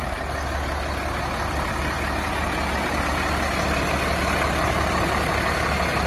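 Diesel engine of a 1992 International 4900 dump truck idling steadily, a constant low hum that grows slightly louder toward the end.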